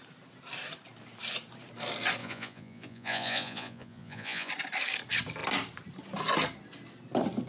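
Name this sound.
miter saw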